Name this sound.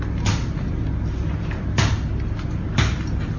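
knocking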